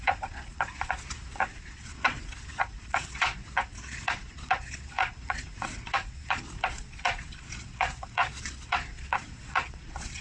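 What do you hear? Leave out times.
Water buffalo grazing close by.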